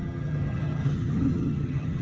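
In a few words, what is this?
car engine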